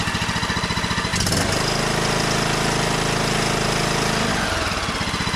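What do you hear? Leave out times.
Briggs & Stratton Intek 21 hp single-cylinder engine on a riding mower running steadily, firing again now that the no-spark fault is cured with a new ignition armature and spark plug.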